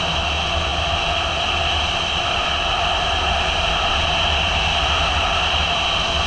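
Motorcycle cruising at steady speed: loud, steady wind rush over the camera microphone, with the engine running underneath.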